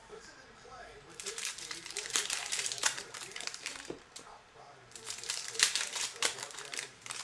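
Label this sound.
card pack wrapper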